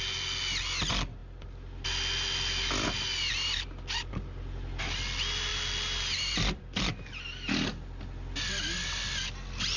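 DeWalt cordless drill driving screws to fasten metal drip edge along a roof edge. It makes several whining runs of a second or two each, and at the end of each the pitch drops as the screw seats, with a few shorter bursts near the end.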